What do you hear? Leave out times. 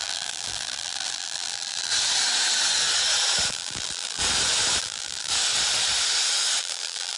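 Compressed air hissing steadily through a float-type aircraft carburetor with its throttle open, blown in from a hose to simulate engine intake airflow.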